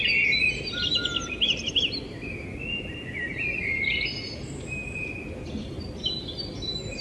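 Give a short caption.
Many small birds chirping and twittering in a dense, continuous chorus.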